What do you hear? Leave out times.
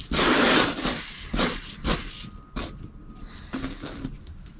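Kitchen work: scattered knocks and clatter of pots and utensils, with a few short bursts of rustling or scraping noise.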